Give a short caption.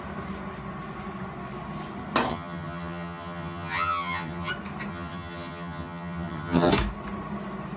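Scattered knocks and clunks of tools and gloves being handled on a metal workbench over a steady shop hum.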